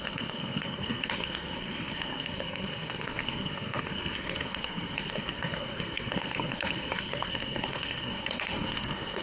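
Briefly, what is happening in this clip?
Wood fire crackling.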